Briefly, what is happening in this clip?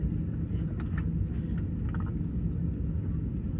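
Steady low rumble and hum of a Boeing 737 airliner and its tow tug on the apron, with a few faint clicks.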